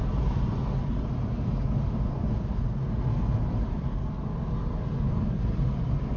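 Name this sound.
car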